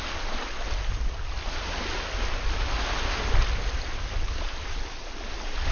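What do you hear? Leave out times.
Wind buffeting the microphone: a heavy, uneven low rumble throughout, with a rushing hiss that swells and fades.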